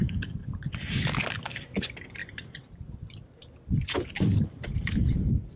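Clicks, knocks and rustling of a small mangrove snapper being handled and unhooked with a de-hooker, with a few louder thumps about three and a half to four and a half seconds in, over a low rumble.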